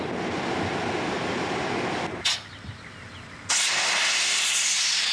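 Steady rushing of a coal furnace's air blower, broken by a sharp click. About three and a half seconds in, steam starts jetting out with a loud hiss that slowly fades.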